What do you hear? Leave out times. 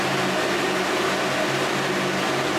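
ELCO forced-draught gas burner firing steadily just after ignition: a steady rushing noise with a constant low hum from its combustion-air fan.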